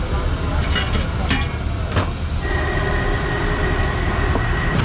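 Steady low rumble of street traffic with a few sharp clinks in the first two seconds. From about two and a half seconds in, a steady high whine sounds until shortly before the end.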